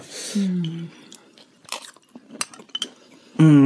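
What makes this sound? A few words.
spoon and bowl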